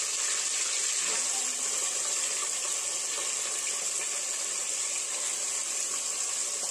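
Steady rushing hiss of a lit gas stove burner.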